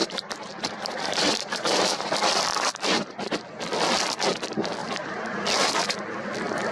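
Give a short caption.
Strong wind buffeting the camera's microphone: a rough, crackling rush that swells and drops in irregular gusts.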